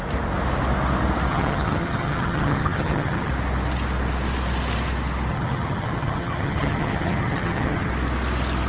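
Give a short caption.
Harbour ambience: a steady low rumble of boat engines across the water, with wind on the microphone and a steady high hiss.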